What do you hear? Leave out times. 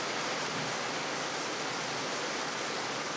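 Steady rain falling on wet city pavement: an even, unbroken hiss.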